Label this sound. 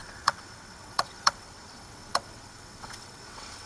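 computer keyboard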